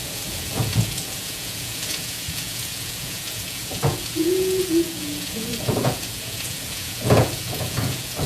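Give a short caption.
Meat, onion and zucchini frying in oil in a nonstick frying pan on a gas burner: a steady sizzle with scattered sharp knocks.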